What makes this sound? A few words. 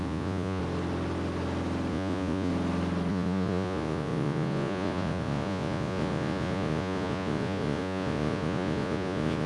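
aircraft engine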